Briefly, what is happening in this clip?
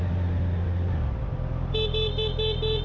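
Motorcycle engine running.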